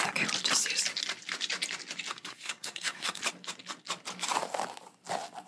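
Two freshly washed, tacky squishy stress balls filled with water beads, squeezed in the hands and pressed together, their sticky rubber skins giving a rapid run of crackling, peeling clicks.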